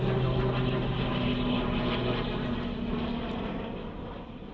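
CASA C-295M's two Pratt & Whitney Canada PW127G turboprop engines and propellers in a fly-past, a loud steady low propeller drone. The drone's low tone drops away about halfway through and the whole sound fades over the last two seconds.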